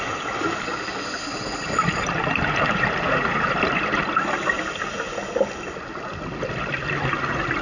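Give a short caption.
Underwater sound picked up by a GoPro in its waterproof housing: a steady muffled water hiss sprinkled with small clicks and crackles, with a few sharper pops.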